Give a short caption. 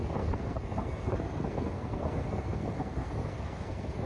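Traffic noise with wind rushing over the microphone, heard from a moving motorbike.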